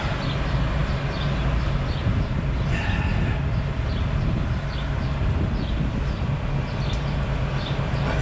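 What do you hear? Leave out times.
Steady low drone of an idling diesel truck engine, with a few short faint chirps on top.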